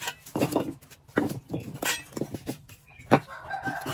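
Bricks being lifted off and set down on a concrete floor beside cement castings, heard as a run of irregular knocks and scrapes.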